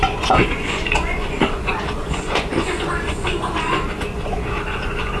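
A person biting into and chewing a chicken drumstick, with a few light clicks about a half, one and a half and two and a half seconds in.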